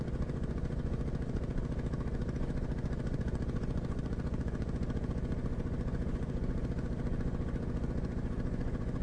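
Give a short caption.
Motorcycle engine running steadily.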